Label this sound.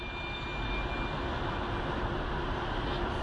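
car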